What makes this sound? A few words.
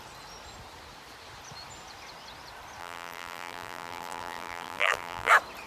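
dog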